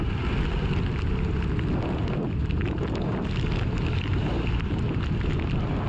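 Off-road buggy's engine running under load as its tyres churn through a muddy water pit, heavily mixed with wind buffeting the microphone.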